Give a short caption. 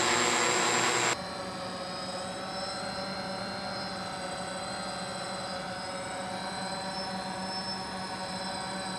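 Electric quadcopter motors and propellers buzzing steadily as a DJI F450 quadcopter hovers.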